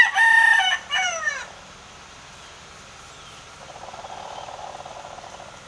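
Gamecock rooster crowing once, a loud cock-a-doodle-doo of under two seconds that ends in a falling tail. A couple of seconds later comes a fainter, rapid rasping sound.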